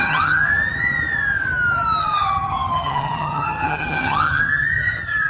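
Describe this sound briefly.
Emergency vehicle sirens wailing.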